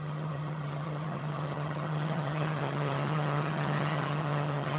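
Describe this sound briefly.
Steady low drone of a diesel train standing at the platform, over a murmur of people on the platform.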